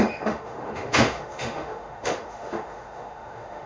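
About half a dozen short knocks and clicks, the loudest a little over a second in, then quiet.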